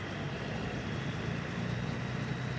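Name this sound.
tractor engine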